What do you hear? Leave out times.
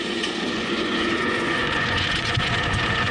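Wind rushing past the camera and tyres rolling on asphalt during a fast downhill run on a road descent bike.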